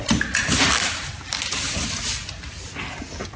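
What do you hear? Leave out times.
Clear packing tape being pulled off the roll and laid over the seams of a cardboard box.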